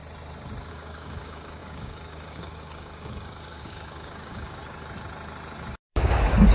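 Steady low rumble of outdoor background noise with a few faint knocks. About a second before the end it cuts abruptly to a much louder, steady rushing noise.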